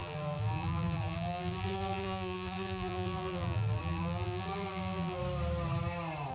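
A small engine runs steadily in the background. Its pitch sags and recovers a few times, most deeply near the end.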